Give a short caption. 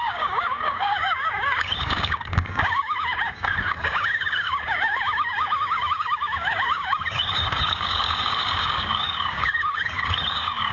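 Axial AX10 RC rock crawler's electric motor and drivetrain whining, the pitch rising and falling as the throttle changes. Knocks and scrapes of the chassis and tyres on rock come through now and then, with a couple of louder hits.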